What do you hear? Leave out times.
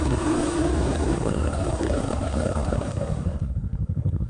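Kawasaki Ninja 650's parallel-twin engine through an Arrow aftermarket exhaust, heard from the rider's seat. It runs at a steady note.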